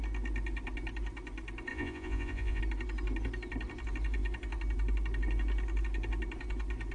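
Bicycle freewheel hub ticking rapidly and evenly, about ten clicks a second, as the bike coasts along a dirt trail, over a low rumble from wind and trail bumps on the camera.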